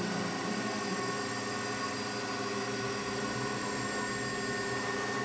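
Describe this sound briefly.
CNC milling machine spindle running steadily while its ball-end cutter machines RenShape 5008 tooling board on a finishing pass. It makes a steady whine of several held tones over the cutting noise.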